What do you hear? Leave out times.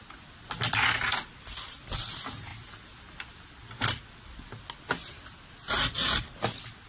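Paper trimmer cutting card stock: several short strokes of the sliding blade along the rail, with clicks and rustling as the paper is lined up and handled.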